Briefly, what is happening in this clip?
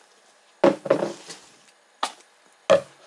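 A ceramic mug and bottles being handled and set down on a desk.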